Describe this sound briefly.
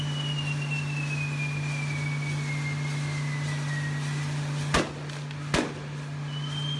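Castillo fireworks tower burning: a steady rushing hiss of burning pyrotechnics over a constant low hum.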